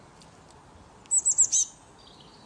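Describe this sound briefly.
A small songbird calling.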